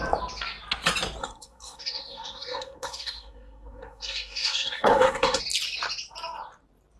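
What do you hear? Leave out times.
Close-up eating sounds: wet smacking and chewing, and fingers squishing rice and fish curry together, in short irregular bursts.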